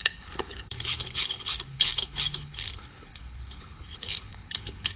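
Hand ratchet clicking in quick irregular runs as it turns the rocker box cover bolts on a Harley Twin Cam engine, with a pause in the middle.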